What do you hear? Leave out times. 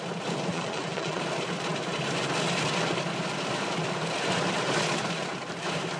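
Heavy rain drumming on a car's roof and windshield, heard from inside the cabin as a steady hiss with a low hum beneath it.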